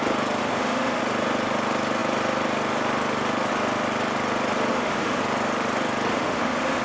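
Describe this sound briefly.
A wood splitter's small 5 hp gas engine runs steadily, driving a newly replaced two-stage hydraulic pump as the wedge is pushed down through oak rounds.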